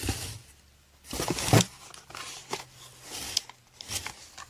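Plastic packaging bags rustling and crinkling in short bursts as packed items are handled, with a few light knocks and a louder knock a little under two seconds in.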